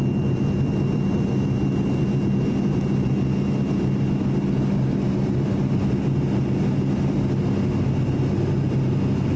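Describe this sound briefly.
Cabin drone of an ATR42-600 turboprop in flight: its Pratt & Whitney PW127 engines and six-blade propellers running steadily, a deep even hum with a thin high whine above it.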